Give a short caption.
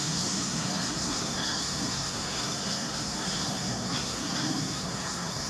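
Steady high-pitched drone of insects in the trees, with a low rumble underneath.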